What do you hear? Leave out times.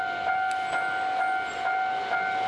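Kotoden electric train cars passing close by while a level crossing alarm rings steadily.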